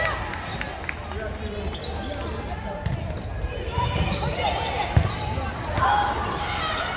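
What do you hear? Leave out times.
Volleyball hits during an indoor rally: sharp smacks of the ball off hands and arms.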